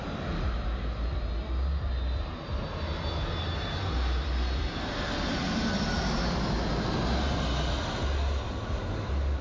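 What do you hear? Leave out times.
Twin-engine jet airliner on low final approach, its engines whining and rushing louder as it comes in overhead.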